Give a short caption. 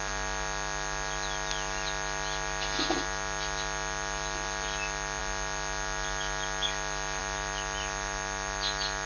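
Steady electrical hum with many overtones, with faint short bird chirps now and then in the background.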